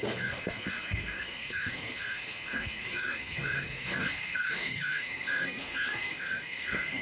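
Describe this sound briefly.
Evening insect chorus of crickets.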